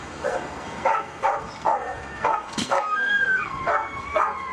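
A pug barking repeatedly in short, sharp yaps about every half second, with a higher drawn-out whine between the barks near the end.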